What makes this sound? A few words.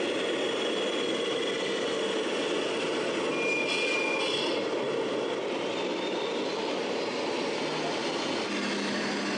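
RC truck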